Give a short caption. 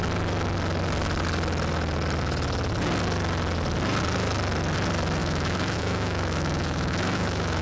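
Engine of the vehicle carrying the camera, running at a steady, unchanging pitch as it rolls slowly along a dirt speedway track. It is loud and close to the microphone.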